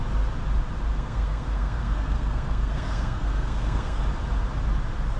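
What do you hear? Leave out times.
Steady low rumble of idling and pulling-away vehicle engines on a vehicle ferry's deck, heard from inside a waiting car.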